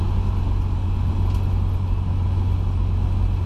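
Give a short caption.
A 1973 Volkswagen T2 bus's stock 1600cc air-cooled flat-four engine, fitted with a Weber 32/36 carburettor, running under way and heard from inside the cab along with road noise.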